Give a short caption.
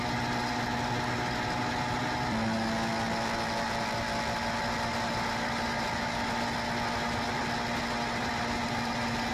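Quad bike engine running steadily at cruising speed.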